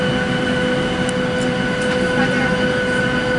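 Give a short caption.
Steady cabin air-conditioning noise inside a parked Boeing 737-800: an even rushing hum with a constant whine on top.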